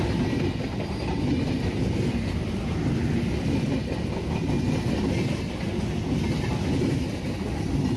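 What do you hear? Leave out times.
Diesel-hauled Bangladesh Railway express passenger train passing at speed.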